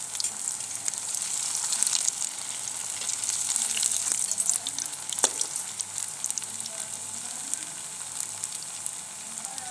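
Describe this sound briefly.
Vegetable Manchurian balls deep-frying in hot refined oil in a kadhai.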